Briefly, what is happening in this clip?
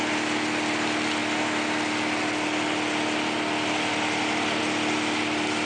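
Truck-mounted Bruks wood chipper running under load as its crane grapple feeds in branches.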